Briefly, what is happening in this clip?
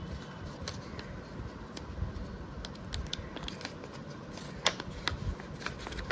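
Small kraft-paper packets and envelopes handled and unfolded by hand: irregular paper rustles and crinkles, over a steady low hum.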